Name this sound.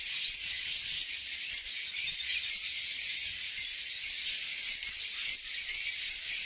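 lovebird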